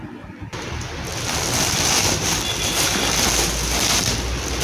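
Plastic courier mailer and clear plastic wrap rustling and crinkling as a teddy bear is pulled out, beginning about half a second in.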